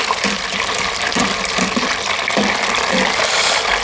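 Battered chicken tenders deep-frying in hot oil held at about 350 °F: a steady sizzle, with scattered small clicks and taps as a wire spider strainer is worked through the oil to lift them out.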